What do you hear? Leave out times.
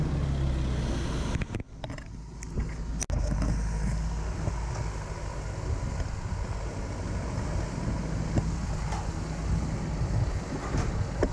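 Diesel farm tractors running as they haul silage trailers, a steady low engine rumble.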